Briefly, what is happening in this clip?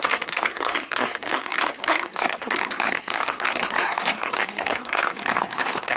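A crowd of schoolchildren clapping, a dense, irregular patter of many hands that keeps up steadily.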